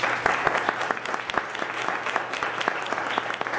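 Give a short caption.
A quiet room with a low steady hum.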